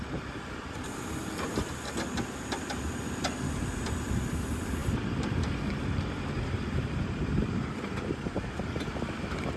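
Diesel engine of a JCB loader running under load as it raises a grab full of wet manure over a trailer, its steady low drone swelling slightly after the first second.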